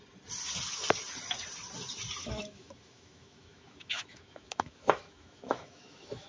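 Chef's knife chopping artichoke hearts on a cutting board: a string of short, sharp knocks in the second half. Before that, starting about half a second in, a steady hiss runs for about two seconds.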